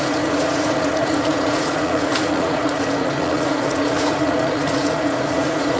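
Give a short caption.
Electric rice-flour mill running, grinding soaked rice into flour.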